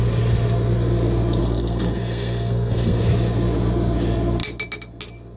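Packing being handled: rustling and small knocks of foam and cardboard, with a quick cluster of metallic clinks about four and a half seconds in from the bag of nuts and screws. A steady low hum runs underneath and cuts out at the same moment.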